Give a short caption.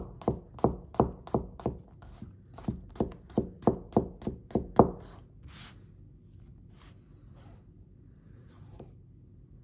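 Honyaki gyuto slicing a raw potato thinly, each stroke ending in a crisp tap of the blade on the cutting board.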